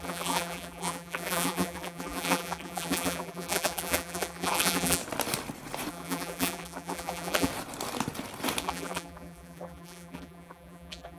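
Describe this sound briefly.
Foil-lined bag of Ottotto snacks crinkling as fingers rummage through the small crunchy pieces inside, in long bursts of crackly rustling.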